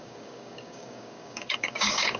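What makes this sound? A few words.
camera lens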